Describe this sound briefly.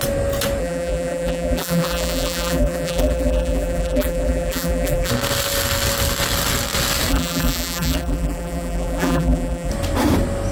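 Stick (arc) welding with a small inverter welder on a steel gate hinge.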